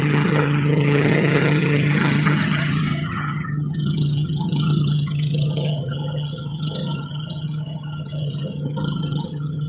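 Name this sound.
truck engine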